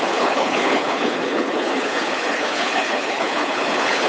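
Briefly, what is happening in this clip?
Norfolk Southern maintenance-of-way train's flatcars, loaded with track machines, rolling past close by at speed: a steady, loud noise of steel wheels running on the rails.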